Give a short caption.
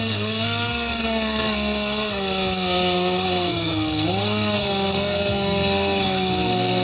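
Two-stroke chainsaw cutting into a wooden log for a carving, running hard, its engine pitch rising and falling as it cuts.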